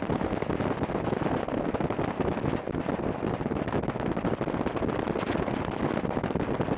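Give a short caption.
Wind buffeting the microphone on a moving motorcycle, mixed with the ride's road noise: a dense, steady rush full of fine crackling that never lets up.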